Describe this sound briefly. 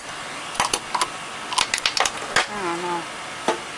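Irregular sharp metal clicks and clinks from a ratchet handle and socket extension working the carburetor mounting screws on a Toro Personal Pace mower engine.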